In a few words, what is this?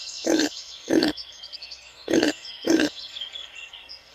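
frog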